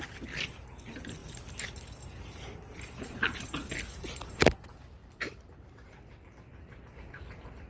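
Dogs playing and tussling with each other: short dog noises and scuffling, with two sharp knocks about four and a half seconds in, after which it goes quieter.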